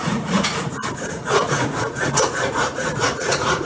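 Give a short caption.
Hammer striking nails into the eye of a steel axe head to wedge in a wooden handle.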